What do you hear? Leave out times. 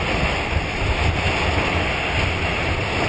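Steady rushing noise from a GoPro skiing down a groomed slope.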